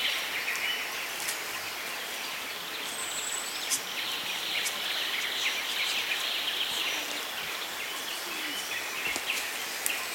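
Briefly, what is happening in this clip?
Forest ambience.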